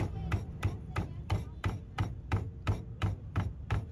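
A steady run of sharp knocks, about three a second, each one an even, hard blow.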